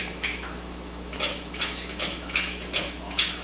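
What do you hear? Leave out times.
Ceiling fan pull-chain switches being pulled.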